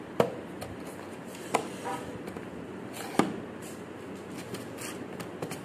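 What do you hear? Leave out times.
A cardboard box knocked against and tipped over onto a hard floor by a baby's hands.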